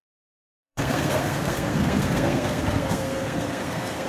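Steady, noisy background ambience with indistinct voices in it, cutting in abruptly about a second in.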